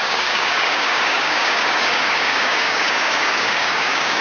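Studio audience applauding, a dense, steady clapping that breaks out suddenly just before and holds at full strength.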